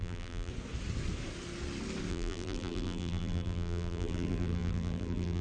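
Street ambience in a busy market lane: a broad rushing hiss with a low engine-like hum underneath that cuts off suddenly just after the end.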